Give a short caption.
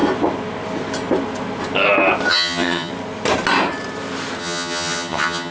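Steel parts and tools clanking and knocking on a steel workbench as they are picked up and set down: scattered irregular hits.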